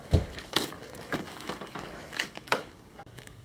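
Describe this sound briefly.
Handling sounds from a head of lettuce being picked up and put away: short crinkly rustles of the leaves and light knocks, about eight of them at uneven intervals over a faint hiss.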